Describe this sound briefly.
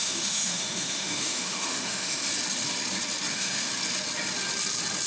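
Glassblowing torch flame burning with a steady hiss.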